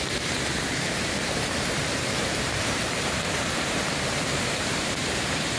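Flood-swollen river rushing over rocks in a steady, unbroken noise, with rain falling. The river is running in flood, higher than usual, its beach covered.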